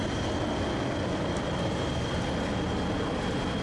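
Heavy wrecker's diesel engine running steadily with a deep, even rumble, and a thin high-pitched whine held over it.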